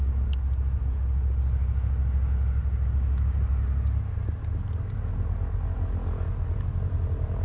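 Single-engine light aircraft landing and rolling out on the runway, its piston engine throttled back, heard as a steady low rumble that weakens a little about four seconds in.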